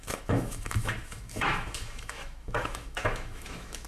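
A deck of tarot cards being shuffled by hand: an uneven run of soft slaps and taps of the cards, with one sharper tap about one and a half seconds in.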